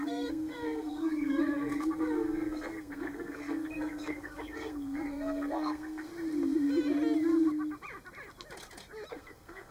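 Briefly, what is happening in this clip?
Greater prairie-chickens booming on a lek: a steady chorus of low hooting booms.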